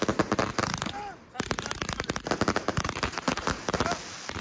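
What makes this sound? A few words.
fireworks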